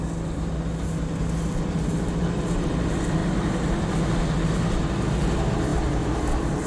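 Claas Lexion 460 combine harvester running with a steady, even hum and a low drone.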